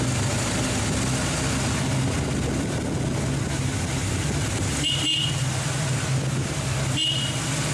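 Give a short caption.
Motor vehicle engine running steadily under way, with constant wind and road noise.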